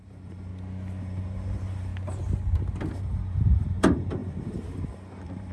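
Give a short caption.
The hood of a Dodge Sprinter van being unlatched and raised: a stretch of rumbling handling noise.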